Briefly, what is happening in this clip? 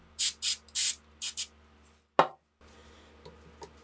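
Rusty steel gun parts being handled and worked in a bench vise, with small metal clicks and clinks and a screwdriver scraping at a coil spring.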